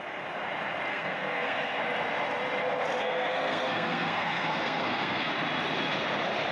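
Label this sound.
jet airliner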